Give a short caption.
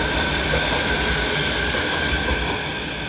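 JR Kyushu 815 series electric train pulling away past the platform.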